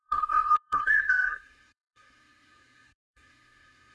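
A person whistling a short run of high notes: a few brief blips, then a longer note that jumps up and dips slightly, with breath noise on the microphone. Afterwards a faint steady hum remains.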